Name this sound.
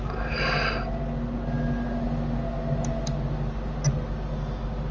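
computer mouse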